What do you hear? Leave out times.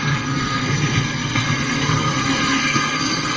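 Freight cars of a double-stack intermodal train rolling past, a steady noise of steel wheels on the rails that keeps on without a break.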